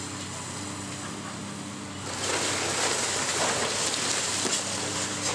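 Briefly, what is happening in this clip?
A high-reach demolition excavator's engine and hydraulics run with a steady hum.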